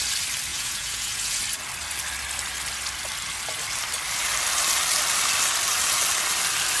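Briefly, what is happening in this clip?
Food frying in butter in a steel pan over a wood fire: a steady sizzle from melting butter and bacon-wrapped meat rolls. The sizzle gets louder and quieter in stretches as the shots change.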